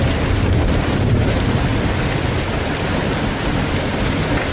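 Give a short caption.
Heavy rain pouring steadily onto a flooded paved path and standing water.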